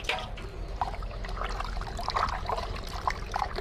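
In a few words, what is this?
water splashing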